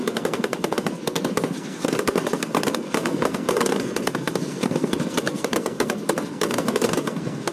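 Ground-launched consumer fireworks crackling: a dense, rapid string of small pops that never lets up, over a steady rush.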